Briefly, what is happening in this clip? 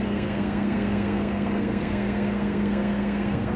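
Steady electrical hum and fan noise of a running K&S 4522 wire bonder.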